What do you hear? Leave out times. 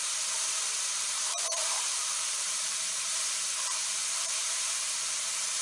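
Hypertherm plasma cutter torch cutting steel plate.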